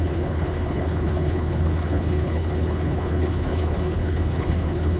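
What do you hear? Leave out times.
Fendt Vario 828 tractors and a towed potato harvester working in the field: a steady low engine hum over the harvester's machinery noise. The sound changes abruptly several times as it cuts between shots.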